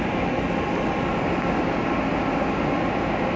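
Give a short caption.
Steady mechanical drone of engines and machinery, even in level throughout, with faint steady hum tones through it.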